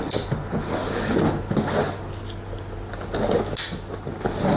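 A knife slitting the tape on a cardboard box, with scrapes, rustles and knocks of the box being turned over on a bench, in several separate bursts.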